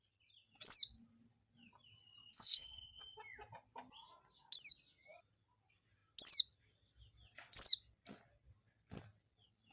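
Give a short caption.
Female white-eye (pleci) calling.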